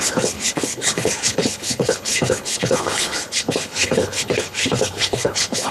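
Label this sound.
sandpaper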